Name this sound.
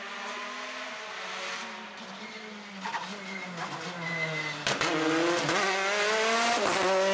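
rally car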